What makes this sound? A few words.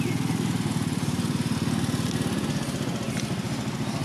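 vehicle engine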